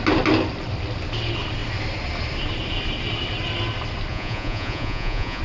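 A wooden spatula knocks against a nonstick wok a few times right at the start, then the thick onion-leaf and tomato curry simmers with a steady bubbling hiss over a low steady hum.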